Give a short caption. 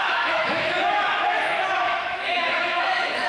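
Echoing sports-hall game noise: several players' voices talking and calling over one another, with a ball bouncing on the court floor.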